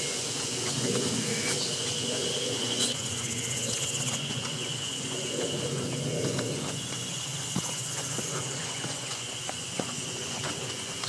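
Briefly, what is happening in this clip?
Insects in summer grassland keeping up a steady high buzz.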